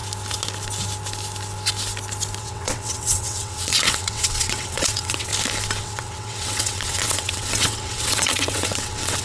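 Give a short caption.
Blocks of gym chalk being squeezed and crumbled by hand in a glass bowl: irregular dry crunching and crackling.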